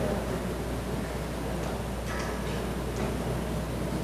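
Room tone of a crowded council chamber: a steady low hum under a faint murmur from the audience, with a few light clicks a little past halfway.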